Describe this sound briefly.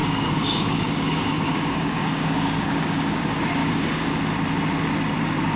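JCB 3DX backhoe loader's diesel engine running steadily as the rear backhoe arm digs.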